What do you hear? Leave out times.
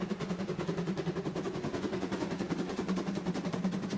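Narrow-gauge steam locomotive 99 1777-4 approaching, its exhaust beats growing louder.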